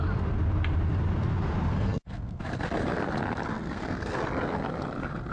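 A vehicle's steady low hum of engine and road noise, cut off abruptly about two seconds in, followed by quieter outdoor ambience.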